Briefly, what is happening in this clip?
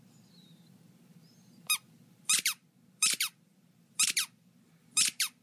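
Squeaky toy ball squeaking as a small dog chews it: one short squeak.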